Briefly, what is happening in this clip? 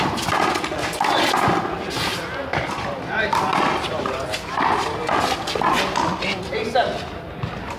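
A small rubber ball being hit by hand against a concrete wall and bouncing on the court during a rally, as sharp smacks at irregular intervals. Players' voices run underneath.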